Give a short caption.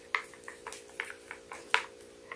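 Wooden chopsticks stirring melted sugar in a small metal ladle: faint, irregular ticks and clicks as the sticks knock against the ladle.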